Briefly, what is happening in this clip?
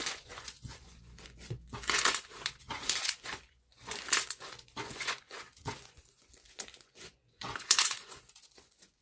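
Thick black slime studded with foam beads being kneaded, pressed and stretched by hand, giving irregular squishing crackles and pops.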